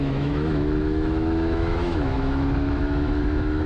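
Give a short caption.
Stock Suzuki GSX-R125's single-cylinder four-stroke engine heard from onboard while riding.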